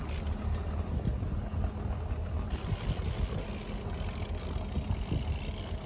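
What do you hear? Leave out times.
Boat's engine running steadily at trolling speed, a low rumble under wind and water noise.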